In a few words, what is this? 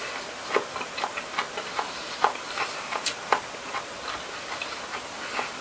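chewing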